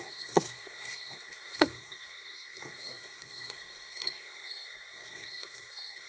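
Canvas webbing strap of M56 suspenders being threaded and pulled through the loops of a metal lightweight rucksack frame: soft rustles and a few sharp clicks and taps of the strap hardware against the frame, the loudest about one and a half seconds in and a quick group near the end. Underneath, insects trill steadily with a high pulse about twice a second.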